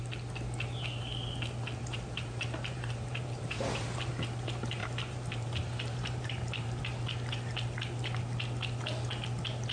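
A cat lapping water from a ceramic pet drinking fountain, a steady run of quick wet licks at about four a second. Under it, the fountain's pump hums steadily.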